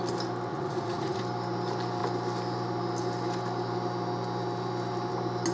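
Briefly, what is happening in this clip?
A hand squishing and kneading a wet salmon and crushed-cracker mixture in a glass bowl, with a soft patter and a few light clicks. A steady hum runs underneath.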